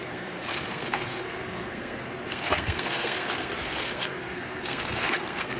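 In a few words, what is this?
plastic wrap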